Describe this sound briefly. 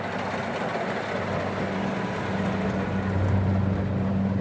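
Kubota DC70 combine harvester working in a rice field.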